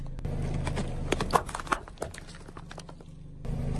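A car engine idles with a low, steady hum while its tyre crushes small plastic-wrapped items, giving scattered sharp cracks and crunches, the loudest about one and a half seconds in. The hum drops away in the middle and comes back abruptly near the end.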